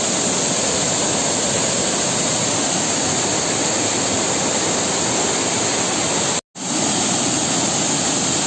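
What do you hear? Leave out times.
Waterfall and rocky cascades.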